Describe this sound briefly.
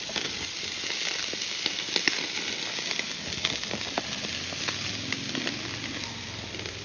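Ribeye steaks sizzling on a grill grate over burning charcoal, with frequent sharp pops and crackles.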